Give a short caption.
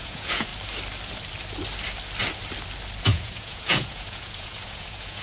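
A spade digging into soft, muddy ground.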